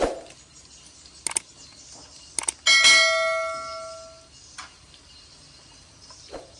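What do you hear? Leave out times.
Metal ladle knocking against stainless-steel cookware: a few sharp clanks.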